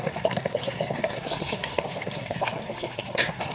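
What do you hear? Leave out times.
Turtle-tank water trickling and bubbling steadily over a low, even hum, with a few faint clicks.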